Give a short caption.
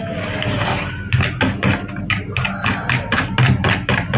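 Wire whisk beating egg, milk and flour batter in a bowl.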